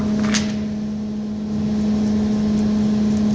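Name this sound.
machine hum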